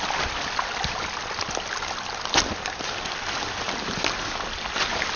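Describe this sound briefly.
Running water of a rain-swollen forest stream, a steady rushing hiss, with a few sharp ticks scattered through it.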